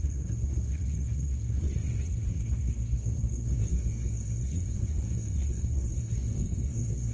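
Outdoor ambience: a low steady rumble with a high, steady insect drone, and a few faint ticks.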